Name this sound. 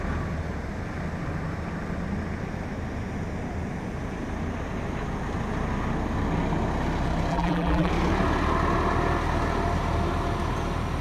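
tractor engine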